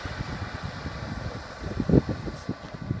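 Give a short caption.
Radio-controlled Ultraflash model jet's engine running at high power with a hissing whine on its takeoff roll, fading steadily as the plane moves away down the runway.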